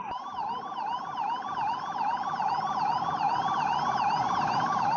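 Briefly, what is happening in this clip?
Motorcade escort sirens.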